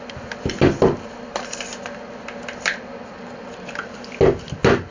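Hard clicks and knocks of a multiplier fishing reel's parts being handled and fitted back together: two knocks about a second in, then two louder ones half a second apart near the end.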